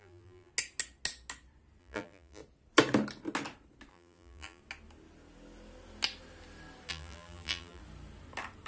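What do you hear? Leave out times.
Hard plastic toy fruit and toy kitchen pieces clicking and clacking as they are handled and set down, in irregular taps and quick clusters.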